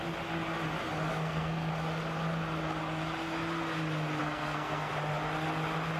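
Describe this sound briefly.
Daewoo Matiz hatchback spinning donuts on loose dirt: its small engine held at steady revs while the front wheels spin and throw up dirt.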